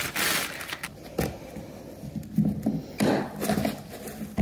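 Pliers pulling carpet staples out of a wooden subfloor: metal scraping and clicking on wood, with sharp knocks as the tool strikes the floor, the loudest just before the end.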